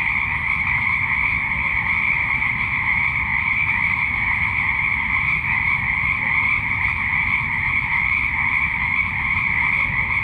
Soundscapes > Nature
Nature recording in the redwoods using Tascam dr-05 field recorder